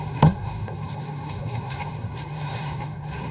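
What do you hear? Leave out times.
Cardboard product box handled by gloved hands: a few sharp knocks and taps as it is turned, set down and opened.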